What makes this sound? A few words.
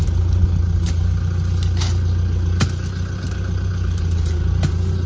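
machete chopping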